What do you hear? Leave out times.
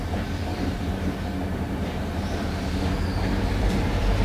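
EMD SD50 diesel locomotive, with an SD40-2 coupled behind it, approaching under power.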